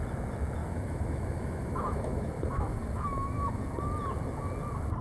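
A bird calling outdoors: from about two seconds in, a thin wavering call repeated in short pieces over a low, steady background rumble.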